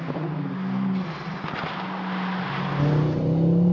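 Stage 3 hybrid-turbo Mk2 Ford Focus ST's five-cylinder engine and exhaust, with some crackling in the first second, then the engine note rising as the car accelerates about three seconds in.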